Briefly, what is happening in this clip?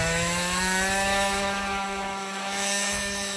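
Radio-controlled model airplane's motor running at high throttle.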